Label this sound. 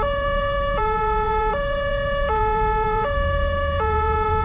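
siren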